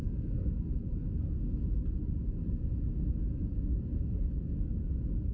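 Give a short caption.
Steady low rumble of jet airliner cabin noise, the engines and rushing air heard from inside the passenger cabin.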